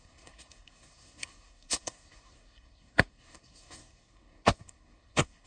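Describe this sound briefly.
Wood being chopped with a blade.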